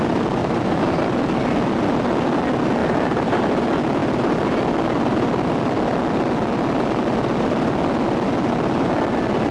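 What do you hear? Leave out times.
Antonov An-2 biplane's nine-cylinder Shvetsov ASh-62 radial engine and propeller at takeoff power, heard from inside the cabin. It is a loud, steady drone through the takeoff roll and lift-off.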